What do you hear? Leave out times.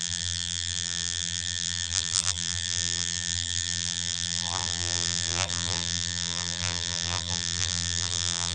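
Steady high-pitched insect chorus buzzing without a break, with a few short clicks and rustles over it.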